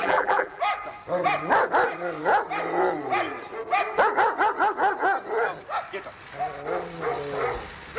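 A dog barking in a fast, excited run of about three barks a second, with brief gaps, easing off near the end; this is the dog's barking during attack (protection) training.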